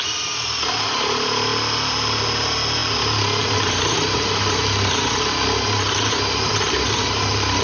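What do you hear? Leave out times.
Greenworks 24V brushless 1/2-inch drill driver boring a 1 1/8-inch spade bit into a wooden block, on its faster speed setting.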